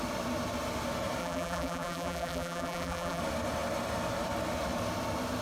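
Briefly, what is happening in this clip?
Camp Chef SmokePro pellet smoker's combustion fan running with a steady, unchanging hum.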